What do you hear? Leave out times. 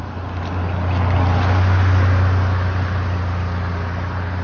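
A car drives past on a paved road.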